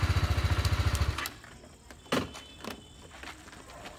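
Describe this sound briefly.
Motorcycle engine running in traffic, with short horn blasts sounding a few times.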